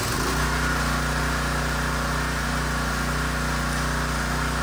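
A gas pressure washer's small engine running steadily, with the hiss of its water spray over it.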